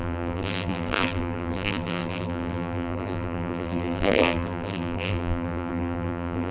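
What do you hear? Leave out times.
Handling of boxed lighters in cellophane-wrapped cardboard cases.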